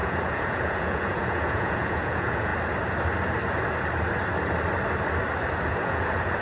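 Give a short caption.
Fast stream water rushing steadily over a rock ledge and churning around a person sitting in the current in waders.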